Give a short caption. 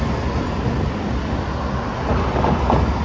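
Cars driving past on a town street: steady engine and tyre noise with a low rumble.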